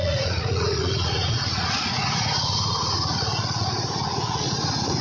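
BMW G 310 GS single-cylinder motorcycle running at low speed, a low steady engine and traffic noise. Near the start a short tone rises and then falls in pitch.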